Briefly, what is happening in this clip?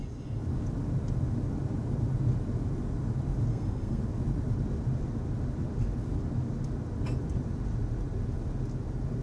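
A young boy coughing now and then.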